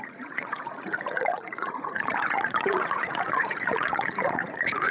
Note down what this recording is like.
Waterfall LONAUER (Underwater Sound Recording), I love underwater acoustics, which have many advantages compared to air acoustics. Original underwater recordings need not so much additional post processing later in the studio work because of its acoustics. TASCAM DR100-MKIII